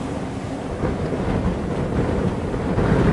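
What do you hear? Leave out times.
Strong, gusty wind buffeting the microphone: the inflow wind rushing into a supercell thunderstorm, which the uploader estimates at 50 to 60 mph. It swells in gusts.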